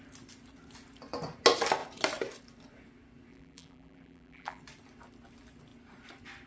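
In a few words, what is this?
spoon and bowl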